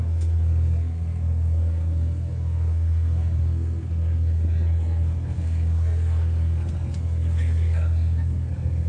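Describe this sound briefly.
Lake ferry's engine running with a steady low drone, heard on board while under way.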